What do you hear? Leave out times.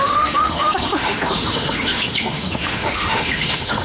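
A flock of free-range native chickens clucking as they feed, many short calls overlapping.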